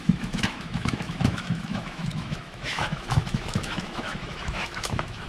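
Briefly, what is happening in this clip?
A dog mouthing and batting a deflated, water-filled basketball around on brick pavers.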